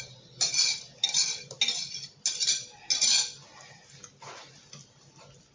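Wire whisk scraping and knocking against a ceramic bowl to get thick semolina batter out: about six sharp strokes in the first three and a half seconds, then fainter scraping.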